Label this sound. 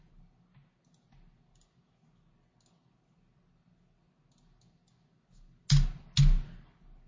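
clicks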